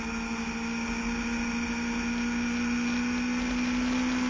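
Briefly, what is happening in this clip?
Sport-bike engine running hard on a track lap, heard from an onboard camera over a steady rush of noise.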